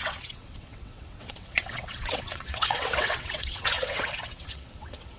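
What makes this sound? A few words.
water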